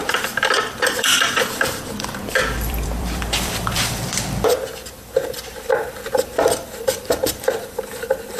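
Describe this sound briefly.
Scattered light clicks, knocks and metallic clinks of a wooden drawer and small metal hardware being handled, as a black metal drawer pull is fitted to the drawer's front.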